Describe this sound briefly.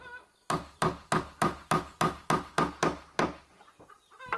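Hammer driving nails into wooden roof planks.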